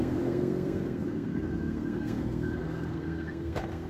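A motor vehicle's engine running, a steady low hum that slowly fades, with one sharp click about three and a half seconds in.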